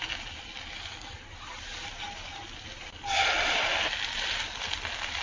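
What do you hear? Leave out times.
Beaten egg mixed with chopped vegetables sizzling as it is poured into a hot nonstick frying pan, laying the next layer of a Korean rolled omelette.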